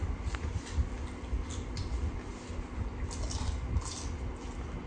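Crisp fuchka (panipuri) shells cracking and being eaten, with a few brittle crunches and wet, squishy chewing over a steady low rumble.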